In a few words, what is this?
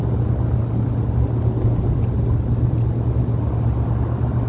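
rumble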